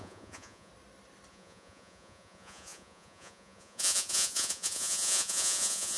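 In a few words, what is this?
welder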